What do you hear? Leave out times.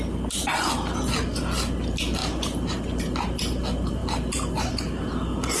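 Close-miked chewing of soft food, with many small wet mouth clicks and a few louder short sounds.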